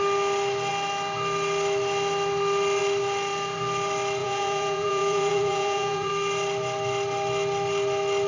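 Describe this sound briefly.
CNC router spindle running with a steady high-pitched whine while its fine engraving bit cuts lettering into a brass plate. The pitch holds steady throughout, with some of its higher tones fading out and coming back.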